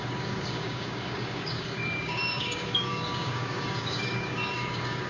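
Several Koshi chimes ringing as the wind moves them: clear tones struck at irregular moments and left to ring, overlapping one another, over a steady low rumble of wind. A slightly sharper strike comes a little past the middle.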